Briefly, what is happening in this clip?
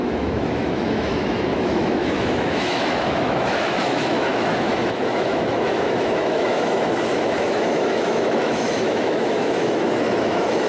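R160 New York City subway train pulling into the station, its wheels and cars running loud and steady past the platform.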